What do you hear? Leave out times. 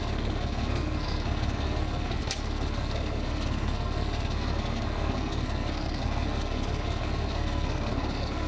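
RV engine idling steadily, heard from inside the cab, with the windshield wipers running.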